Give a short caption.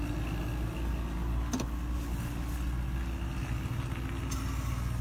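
Car cabin noise while driving: a steady low rumble of engine and tyres.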